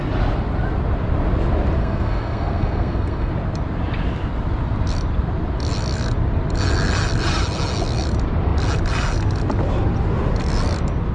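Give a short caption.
Fishing reel working against a hooked striped bass, its gears and drag clicking in short bursts now and then, over a steady low rumble.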